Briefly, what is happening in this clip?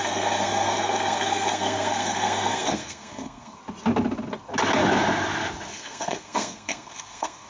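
Beko WTB741R2A washing machine starting a cycle.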